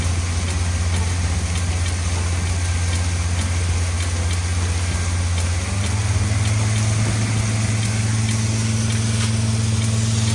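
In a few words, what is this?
boat motor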